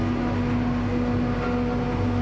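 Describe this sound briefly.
Single-facer corrugated cardboard production line running: a steady machine drone with a constant hum tone.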